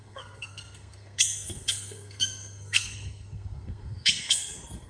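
Young macaques giving a string of short, high-pitched squeaks, several in quick succession, over a faint low hum.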